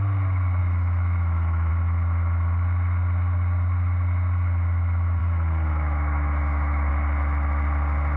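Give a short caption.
Motor and propeller of a small aircraft flying low, heard from its onboard camera with wind rushing over the microphone. The motor runs steadily and its pitch dips and comes back a few times as the throttle changes.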